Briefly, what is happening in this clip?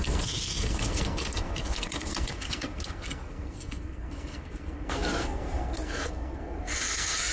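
Camp-cooking gear being handled on a wooden counter: scattered clicks, knocks and scrapes. Two stretches of steady hissing come later.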